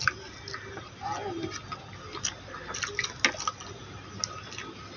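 Close-miked wet eating sounds: scattered sharp mouth clicks and smacks while chewing, with fingers squishing rice and curry on the plate.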